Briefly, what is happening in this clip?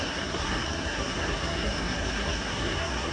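Large metal drum fan running steadily.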